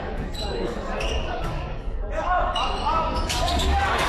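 Indoor volleyball rally in a gymnasium: the ball is struck sharply several times, with players and spectators calling out in the echoing hall, and the voices grow louder near the end.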